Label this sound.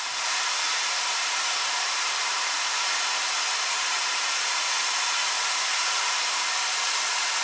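vacuum cleaner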